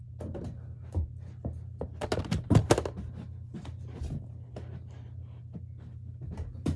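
A rapid series of knocks and rattles, with the loudest cluster of sharp hits about two and a half seconds in and another near the end: a small rubber basketball being shot at an over-the-door mini hoop, clattering off the backboard and rim. A steady low hum runs underneath.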